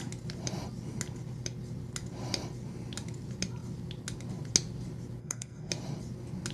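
Blade of a titanium front-flipper folding knife (Griffin Co. Scout F3) clicking past its detent as it is worked back and forth under light pressure, breaking in the freshly oiled detent ball's track. The clicks are sharp, irregular and come about two a second, with the loudest just under four and a half seconds in.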